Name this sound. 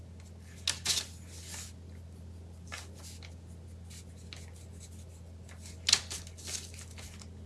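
paintbrush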